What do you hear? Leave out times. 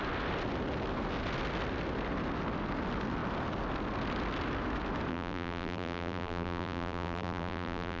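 Skydiving freefall wind noise: air rushing over and buffeting the camera's microphone in a loud, steady, deep rush that never lets up.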